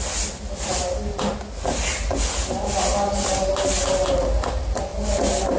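Fingers handling thin wires and a plastic terminal connector of a touch-sensor module: faint rubbing and rustling with scattered small clicks, the sharpest about five and a half seconds in.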